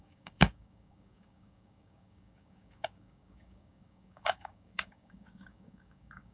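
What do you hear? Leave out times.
Handling noise from a small plastic pocket radio: a handful of sharp clicks and light knocks as it is turned over and its back battery cover is worked open.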